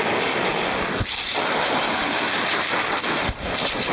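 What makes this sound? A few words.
hose spray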